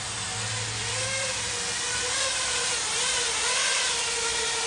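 Emax Buzz FPV quadcopter's motors and propellers buzzing in flight, the pitch rising and falling as the throttle changes.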